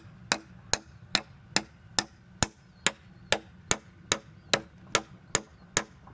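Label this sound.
hammer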